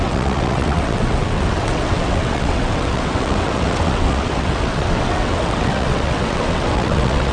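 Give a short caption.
Waterfall plunging into a pool and a shallow river running in rapids over boulders: a loud, steady rush of water that does not change.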